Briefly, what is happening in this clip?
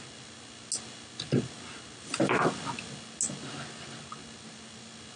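Computer mouse clicking.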